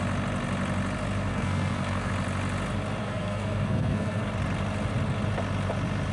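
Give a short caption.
Case 580C backhoe's four-cylinder diesel engine running steadily while the backhoe arm is worked, its note shifting slightly a couple of times.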